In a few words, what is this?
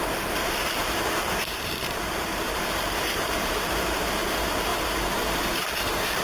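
page turning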